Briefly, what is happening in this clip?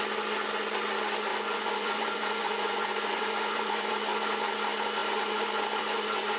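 Electric countertop blender running steadily, blending milk and raspberries into a smoothie.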